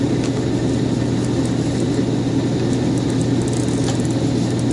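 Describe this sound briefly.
RepRap Helios SCARA 3D printer: a low steady hum with faint clicks as the knob on its LCD controller is turned and pressed.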